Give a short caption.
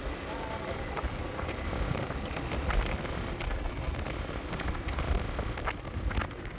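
Motor scooter running along a road, its engine and tyre noise mixed with heavy wind rumble on the microphone.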